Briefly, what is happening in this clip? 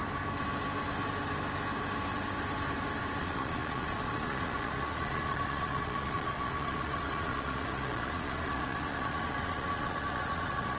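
Small diesel engine of a reefer trailer's refrigeration unit running steadily at a constant speed, with a steady high whine over the engine note.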